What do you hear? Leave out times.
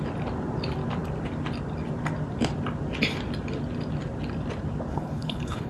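A person chewing a mouthful of soft food with the mouth closed: scattered small wet clicks and smacks.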